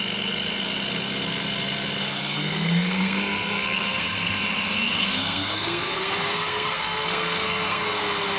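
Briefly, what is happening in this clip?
Electric angle grinder motor running through a knob-type speed controller, its pitch rising and falling as the knob is turned. It climbs slowly to a high speed and drops.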